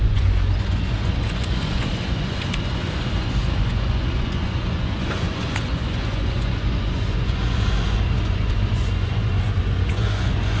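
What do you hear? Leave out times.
Old Thaco Forland truck's diesel engine running steadily as the truck crawls down a steep dirt track fully loaded with acacia logs.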